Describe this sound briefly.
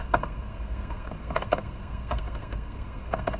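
Typing on a computer keyboard.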